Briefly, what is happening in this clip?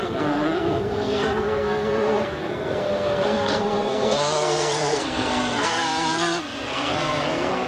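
125cc two-stroke motocross bikes racing, their engines revving up and down in pitch as the riders work the throttle over the track.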